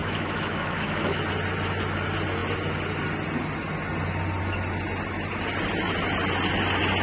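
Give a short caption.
Large mining diesel engines of a Caterpillar 777D haul truck and a Komatsu PC1800 hydraulic excavator running under load, a steady low drone that swells and eases.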